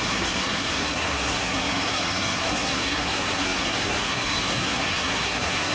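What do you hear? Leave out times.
Rubber extrusion and microwave vulcanization line running: a steady machinery hum with a thin, constant high whine over it.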